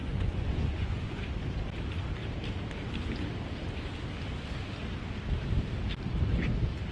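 Steady rain falling on wet pavement and standing water, with a low rumble underneath and a few faint scattered ticks of drops.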